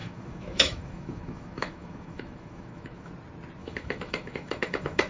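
Garlic powder container being handled over a mixing bowl: a few sharp clicks at the start and about half a second in, then a quick run of light taps near the end as the powder is shaken out.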